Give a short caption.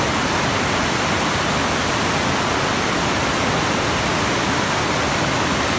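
Whitewater of the Russian River Falls rushing over rock ledges: a steady, unbroken rush of water noise.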